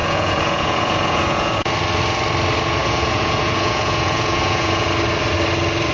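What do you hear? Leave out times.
Engine of a traditional wooden dhow tour boat running steadily at an even pitch.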